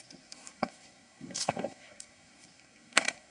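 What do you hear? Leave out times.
A fish being scaled and cut up with an upright bonti blade. Quick scraping strokes of the blade over the scales come first.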